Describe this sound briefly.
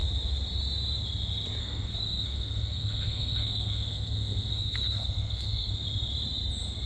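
A steady, high-pitched chorus of trilling insects goes on without a break over a low rumble.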